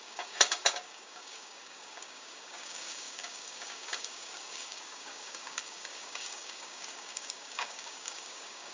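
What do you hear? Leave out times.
Silicone spatula stirring and tapping on a nonstick frying pan as eggs cook, with a faint sizzle underneath.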